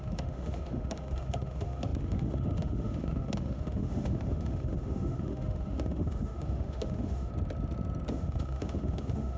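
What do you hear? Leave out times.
Wind buffeting the microphone aboard a sailing yacht under way: a steady low rumble with crackle, over a constant high hum.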